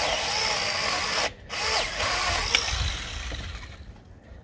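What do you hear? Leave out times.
Foonsen 21V mini battery chainsaw running and cutting through a branch about two inches thick, its motor whine wavering under load.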